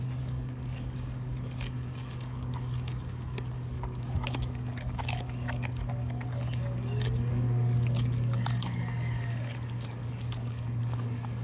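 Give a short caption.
A husky/Keeshond mix chewing a raw chicken foot, with scattered sharp crunches and clicks of bone between its teeth.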